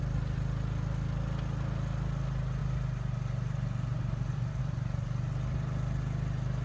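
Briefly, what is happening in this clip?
Motorcycle engine pulling a sidecar taxi, running steadily at low road speed with a low hum, heard from the sidecar seat.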